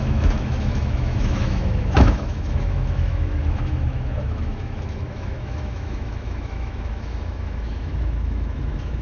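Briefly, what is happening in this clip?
Scania DC9 five-cylinder diesel of a Scania Omnidekka double-decker bus under way.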